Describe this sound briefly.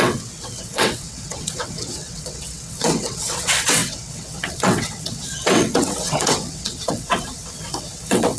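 Clips of an air-cooled VW's inner window weatherstrip being pinched and pressed onto the door's window edge one after another: a run of sharp clicks and snaps with light rubbing.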